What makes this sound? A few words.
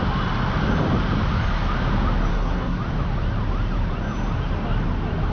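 siren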